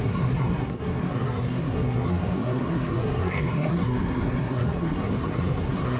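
1975 Chevrolet Impala's V8 engine running with a steady low rumble as the car rolls slowly past.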